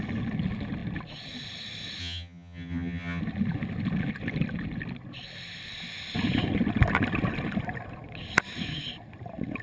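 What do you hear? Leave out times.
Scuba diver breathing through a regulator, heard through an underwater camera housing.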